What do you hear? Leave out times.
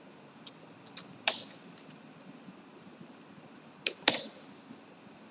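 Typing on a computer keyboard.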